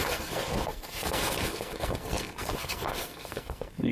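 Woven fabric laundry bag rustling and scuffing irregularly as it is handled and opened by hand.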